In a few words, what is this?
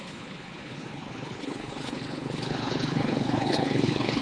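background rumble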